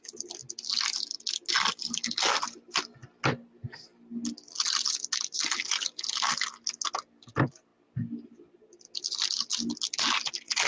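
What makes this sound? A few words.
card pack wrapper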